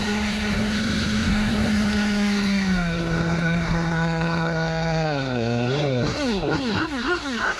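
Novarossi Mito 35 .21 nitro two-stroke engine in a 1/8 scale BMT 016 GT RC car on its first start. It holds a steady high buzz that drops in pitch twice, in two steps, then is blipped repeatedly, revving up and falling back about twice a second. The engine is not yet tuned: it falls back to idle in two stages, with the idle and low-end mixture still to be set.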